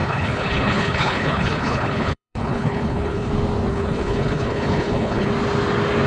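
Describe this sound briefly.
Fendt 724 tractor and Krone BigPack 1270 VC large square baler working together while baling straw.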